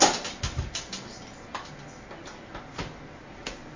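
A few light clicks and knocks, most of them in the first second, then only faint scattered ticks: objects being handled and set down.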